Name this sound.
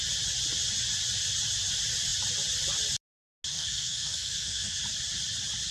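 insects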